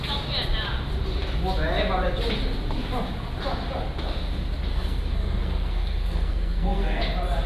walking in the Station, From the station hall, To the station platform, Footsteps
彰化縣(Changhua County), 中華民國, 13 February 2017